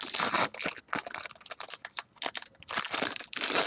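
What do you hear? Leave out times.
Foil wrappers of Topps Strata football card packs crinkling and tearing as they are opened by hand: irregular crackling.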